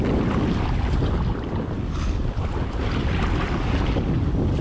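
Heavy wind buffeting the microphone over choppy sea, with waves slapping and splashing around a sit-on-top kayak.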